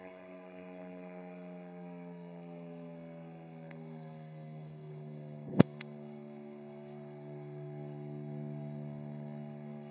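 Guitar string sustained by an EBow, its steady tone and overtones gliding slowly down in pitch as a stepper motor turns the tuning peg down to D, about 73 Hz; the pitch settles about halfway through. A single sharp knock, the loudest sound, comes about five and a half seconds in.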